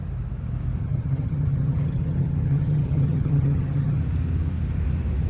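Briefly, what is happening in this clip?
Low engine rumble of road vehicles passing nearby, with tyre hiss.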